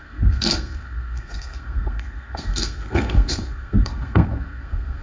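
A quiet room with a few faint, scattered rustles and soft clicks, the most distinct about half a second in and again around three and a half to four and a half seconds in.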